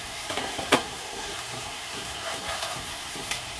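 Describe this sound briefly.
A few light clicks and knocks of kitchen items being handled on a steel stovetop.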